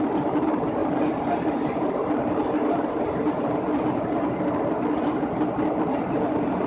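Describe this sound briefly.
Airliner cabin noise on the approach to landing: a steady drone of the engines and rushing air heard from inside the cabin, with a constant low hum underneath.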